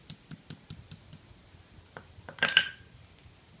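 Small hammer tapping and chipping at broken plaster of Paris mould pieces on concrete: a quick run of light taps about five a second, then a louder clatter of strikes just before three seconds in.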